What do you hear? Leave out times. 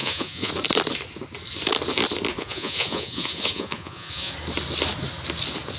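Hands kneading and pressing raw ground meat on a plate: irregular wet squishing strokes, with a few sharper taps where fingers hit the plate.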